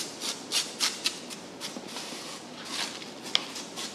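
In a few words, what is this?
fish scaling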